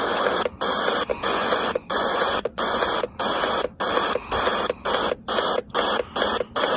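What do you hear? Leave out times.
Börne portable radio playing FM static hiss between stations.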